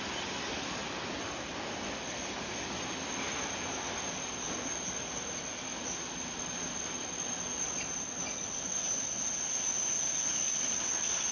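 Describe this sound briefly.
Freight train of open box wagons rolling past, a steady rolling rattle of steel wheels on rail.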